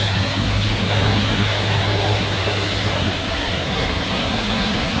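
Steady rushing background noise with a low hum, like building ventilation fans running in a large service garage.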